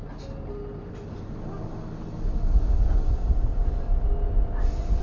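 Inside the cabin of an Isuzu Erga city bus, its 4HK1-TCS four-cylinder turbo diesel running in power mode. It is fairly quiet at first, then about two seconds in the engine opens up and the low drone grows much louder as the bus accelerates hard. Near the end a hiss joins in.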